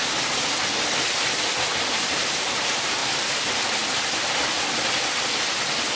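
Waterfall pouring onto rocks: a loud, steady rush of falling water that stops abruptly near the end.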